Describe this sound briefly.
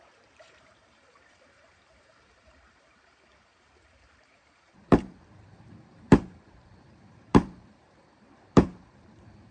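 Steady rush of a creek, with a few faint clicks.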